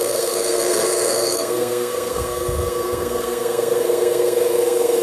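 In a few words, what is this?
bench grinder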